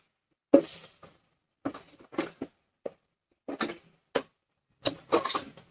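Steel spoon scraping and knocking against a steel pressure-cooker pot while stirring meat frying in oil with onions and spices, in about nine short strokes with brief quiet gaps between.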